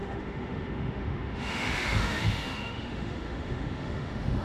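PKP Intercity Pendolino (ED250) electric trainset arriving along the platform: a steady low rumble of wheels on rail, with a loud rush of noise about two seconds in as the front of the train passes, and a thin high wheel squeal setting in near the end.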